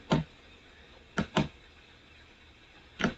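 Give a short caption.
Computer mouse button clicking.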